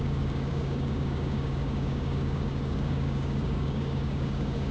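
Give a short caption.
Helicopter in flight heard from inside the cabin: a loud, steady engine and rotor drone with a strong low hum that does not change.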